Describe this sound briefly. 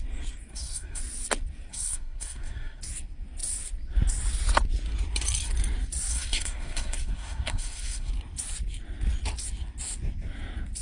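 Aerosol spray paint can hissing in many short bursts, with brief gaps between strokes, as lines are sprayed onto a wall. A steady low rumble runs underneath.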